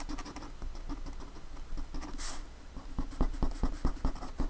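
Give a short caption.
Bamboo-handled ink brush working on paper: quick light tapping and scratching strokes, with three louder scrapes spread through.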